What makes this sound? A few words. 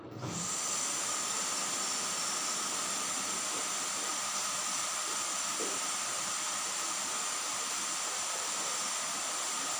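vacuum cleaner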